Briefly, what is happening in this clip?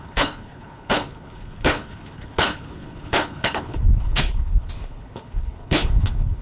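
Hammer blows striking a handled top tool held on red-hot steel on an anvil while a hammer head is forged from round bar.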